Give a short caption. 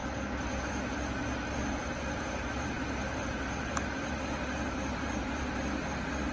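Steady running hum of a 2007 Mercedes-Benz S600's twin-turbo V12 at idle while its Active Body Control hydraulic suspension raises the car.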